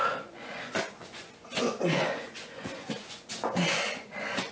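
A man breathing hard through a bodyweight floor exercise, with short, noisy breaths roughly once a second.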